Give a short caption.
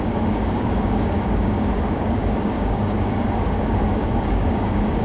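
Steady low rumble of a moving vehicle that holds level throughout.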